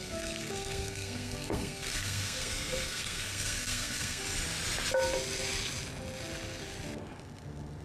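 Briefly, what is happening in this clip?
Thin strips of red chili pepper sizzling as they are lightly stir-fried in a hot pan with wooden spatulas, with two sharp clacks of wood on the pan.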